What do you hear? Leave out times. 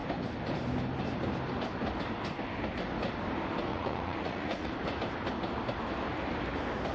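Melbourne X'Trapolis electric suburban train running past, its wheels clattering in a steady clickety-clack over the rail joints over a continuous rumble.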